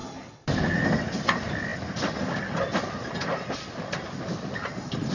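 The rumble of passing railway coaches fades out, then gives way to a steam locomotive moving away along the track: a steady rushing noise with irregular clicks and clanks.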